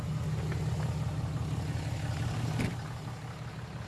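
Cummins 6.7 L inline-six turbodiesel of a 2008 Dodge Ram 3500 idling steadily, sounding good. There is one short knock near three seconds in.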